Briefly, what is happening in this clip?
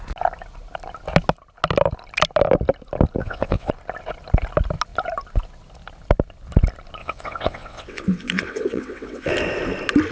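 Water splashing and sloshing around an action camera at kayak level, with a run of sharp knocks.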